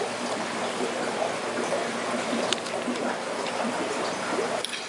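Steady trickling and bubbling of aquarium water, with a couple of light clicks about two and a half and four and a half seconds in.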